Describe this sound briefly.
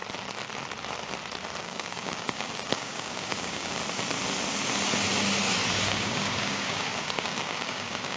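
Heavy rain falling on a city street and sidewalk: a steady hiss with scattered drip taps.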